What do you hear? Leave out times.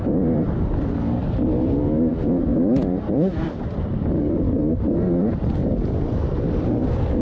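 KTM 85 two-stroke dirt bike engine revving up and down constantly as the rider works the throttle over a rough trail.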